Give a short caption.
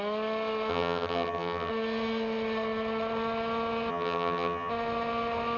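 Tuned two-stroke racing scooter engine at full throttle, heard onboard. The pitch wavers through a bend.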